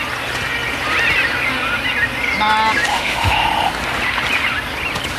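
Wild birds chirping and calling, with one louder layered call about two and a half seconds in followed by a short steady whistled note.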